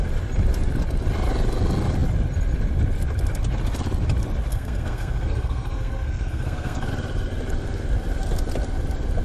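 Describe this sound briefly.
Moto Morini X-Cape 650 adventure motorcycle's parallel-twin engine running steadily while riding a gravel track, mixed with the rumble of tyres over gravel and stones.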